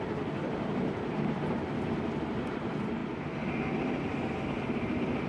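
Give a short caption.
Running noise inside an NSW TrainLink XPT passenger carriage as the train picks up speed: a steady rumble.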